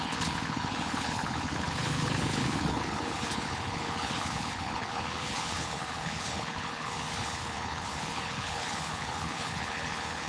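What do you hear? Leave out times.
Backpack two-stroke brush cutter running at high revs while cutting wet paddy-bund grass, its pitch wavering slightly as the blade takes the load.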